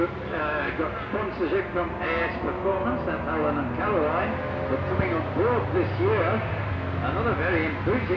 Jacksons Ln, Scarborough, UK - barry sheene classic 2009 ... practice ...
barry sheene classic 2009 ... practice ... one point stereo mic to minidisk ...
23 May 2009